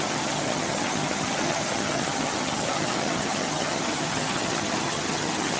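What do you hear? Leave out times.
Small forest waterfall: many thin streams of water falling over a mossy rock ledge and splashing onto the rocks below, a steady, even rush with a bright hiss.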